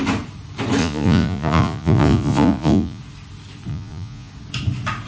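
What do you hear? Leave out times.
Kitchen clatter of a wine glass and ice being handled.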